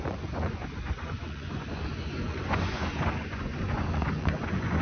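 Wind buffeting the microphone: a loud, uneven low rumble with irregular crackles through it.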